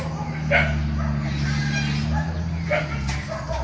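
A few short, sharp animal yelps, two near the start and two near the end, over a steady low hum.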